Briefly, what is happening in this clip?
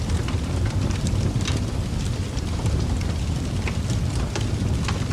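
Rain ambience: a steady low rumble with scattered faint ticks.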